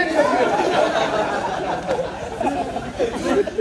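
Only speech: several voices talking over one another, with no clear gap.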